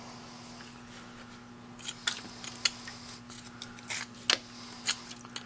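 Metal pick scratching and picking at the rust on an iron artillery shell, a string of short sharp scrapes and clicks from about one and a half seconds in. The rust scale has been loosened by electrolysis and comes away easily.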